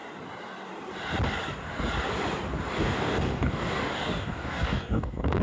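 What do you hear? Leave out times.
Seibu Railway electric commuter train passing close by.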